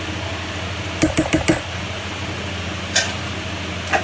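Metal cookware knocking as rice is emptied from a stainless steel pot into a pan: four quick knocks a little over a second in, then two lighter clinks later. A steady low hum runs underneath.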